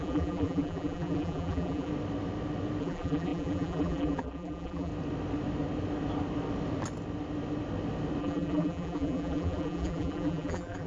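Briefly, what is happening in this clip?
Steady drone of rooftop HVAC equipment running, with a strong low hum.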